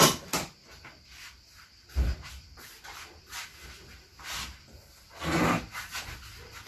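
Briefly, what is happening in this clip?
Objects being handled and shifted about.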